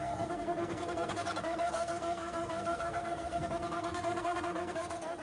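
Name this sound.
engine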